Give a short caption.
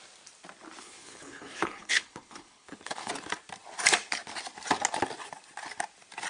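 Unboxing handling sounds: plastic wrap rustling around the dish, cardboard box flaps being pulled open, and light knocks and clinks as a metal mounting bracket is lifted out.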